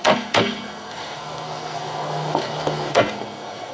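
Meat cleaver chopping through rhubarb stalks onto a cutting board: three quick chops right at the start, then a single chop about three seconds in.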